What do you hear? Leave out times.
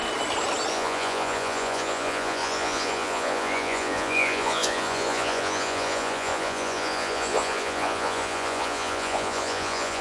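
Fast forest stream rushing over rocks, a steady even rush of water. Short, high chirping calls, likely small birds, come and go over it.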